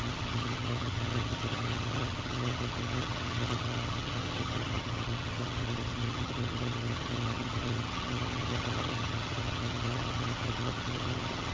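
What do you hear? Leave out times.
Cessna 150's four-cylinder engine and propeller droning steadily in flight, heard inside the cockpit: a deep, even hum that holds constant power throughout.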